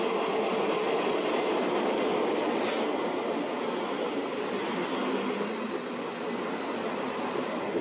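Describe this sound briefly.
Taiwan Railway's Ming Ri Hao ('The Future') tourist train rolling into the station alongside the platform: a loud, steady rumble of the passing carriages and wheels on the rails.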